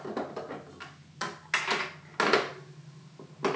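About five light knocks and clicks as the stainless-steel bowl of a Russell Hobbs stand mixer is seated on its plastic base and the mixer is handled; the motor is not yet running.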